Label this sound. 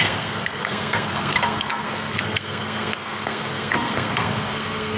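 brake caliper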